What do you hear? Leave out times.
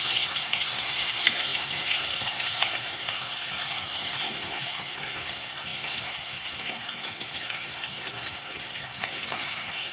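Boiled, peeled potatoes deep-frying in hot oil in a small pan: a loud, steady sizzle with fine crackling.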